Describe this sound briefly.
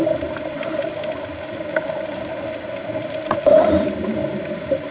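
Underwater recording of scuba divers breathing through their regulators.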